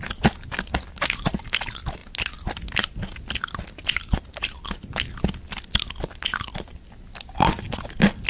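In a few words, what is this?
chewing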